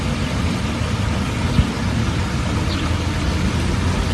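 Steady low rumbling background noise, with a faint tap about a second in.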